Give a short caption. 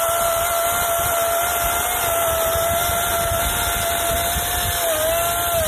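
Ego 56-volt brushless 14-inch cordless chainsaw running.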